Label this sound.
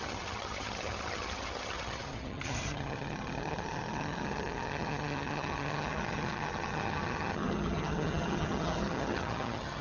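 engine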